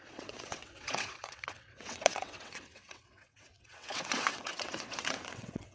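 Curved hand blade cutting and scraping into the fibrous white heart of a palmyra palm: irregular crunching strokes and crackles, with a sharp click about two seconds in and a busier run of strokes past the middle.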